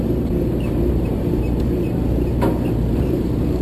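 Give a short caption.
Party boat's engine running, a low steady drone.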